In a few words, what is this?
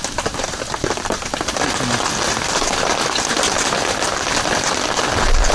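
rain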